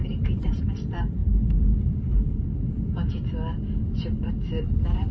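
Steady low rumble of a jet airliner's cabin as it taxis after landing, with engine and rolling noise heard from inside the cabin.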